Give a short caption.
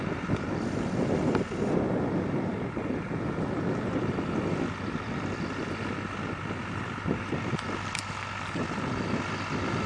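Fendt 303 tractor's diesel engine running steadily under load while pulling a Claas Liner 2700 rotary rake through cut grass, with wind rumbling on the microphone.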